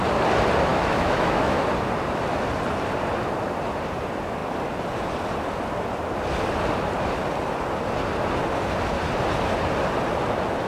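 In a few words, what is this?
wind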